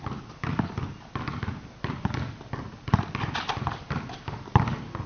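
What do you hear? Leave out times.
Basketball dribbled hard on an outdoor concrete court: a quick, uneven series of sharp bounces.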